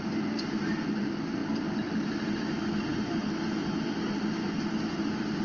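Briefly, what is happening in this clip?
Steady cabin noise inside a Boeing 777-300 on the ground: the jet engines running at idle together with the air-conditioning hum. A few faint clicks are scattered through it.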